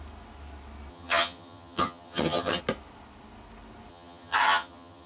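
Small cast lead fishing weights clicking and knocking as they are handled and set down on a scale and tray: a sharp click about a second in, a few quick taps around two to three seconds, and another sharp click near the end.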